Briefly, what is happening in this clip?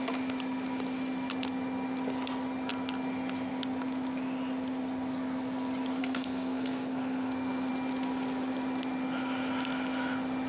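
Steady machine hum with one constant low tone and fainter higher tones, with scattered light clicks and taps over it.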